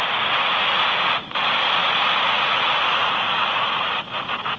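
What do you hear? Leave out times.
Baofeng UV-5R handheld's speaker hissing with FM static while tuned to the SO-50 satellite downlink.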